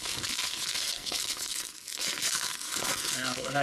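A padded mailer envelope being torn open and crinkled by hand: a dense run of crackles and rips, with a short lull about halfway.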